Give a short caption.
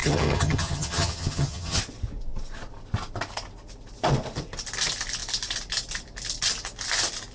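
Hands opening a trading-card box and its foil pack: a run of irregular clicks and taps.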